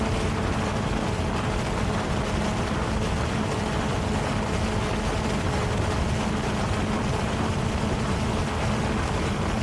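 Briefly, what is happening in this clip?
Multirotor drone's motors and propellers whining steadily in flight, heard close from directly beneath it, over a rushing of air.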